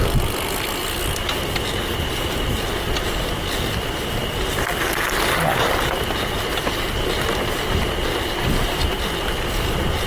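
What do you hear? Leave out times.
Bicycle riding along a rough, cracked asphalt lane: steady tyre and road noise with wind on the microphone.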